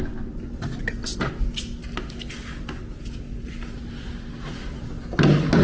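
Handling noises while the power cord is plugged into a portable fridge: light clicks and rustles, then two loud knocks about a third of a second apart near the end.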